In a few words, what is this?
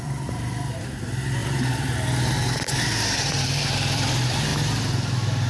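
vehicle engine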